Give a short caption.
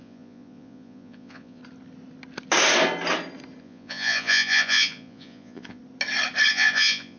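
Hand file stroking across the edges of a factory GM steel connecting rod cap, deburring it and breaking the edges before the cap is cut.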